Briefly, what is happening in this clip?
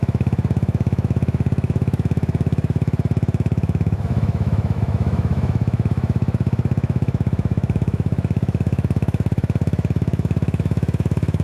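Exhaust of a Yamaha SR400's air-cooled single-cylinder engine, running steadily through a Goods tapered-cone slip-on muffler with a low, even note.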